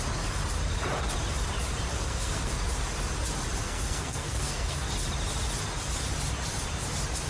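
Outdoor field ambience: low wind rumble on the microphone, with faint short high chirps scattered throughout.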